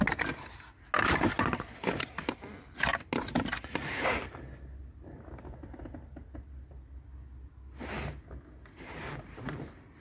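Handling noise from a car's wiring harness and plastic connectors being moved about: a string of sharp clicks, scrapes and rustles, loudest in the first few seconds, then quieter, with a few more rustles near the end.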